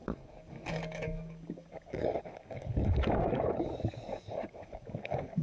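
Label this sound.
diver bubbles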